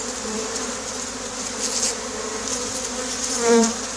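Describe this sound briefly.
A honeybee swarm that has just issued and settled on the ground, humming steadily as thousands of bees crawl and fly over the cluster.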